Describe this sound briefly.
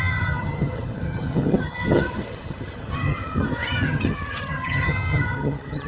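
A crowd of cats meowing, many calls overlapping one another without pause, some short and some drawn out.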